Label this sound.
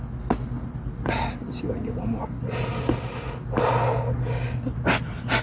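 breathing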